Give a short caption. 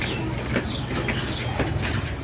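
Small birds chirping again and again.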